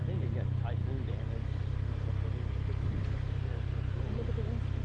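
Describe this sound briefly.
Engine drone and road noise of a vehicle driving slowly, heard from on board. The engine note shifts in steps several times as the speed changes.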